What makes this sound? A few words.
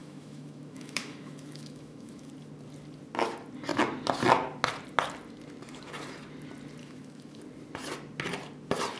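spoon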